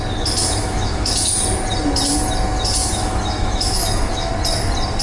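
Birds chirping in short, high bursts, irregularly, about one or two a second, over a low steady background rumble.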